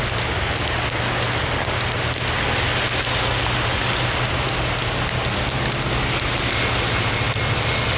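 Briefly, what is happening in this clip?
Wet snow falling steadily, a dense fine crackling patter on the pop-up tent canopy and plastic sheeting. Under it runs a steady low hum.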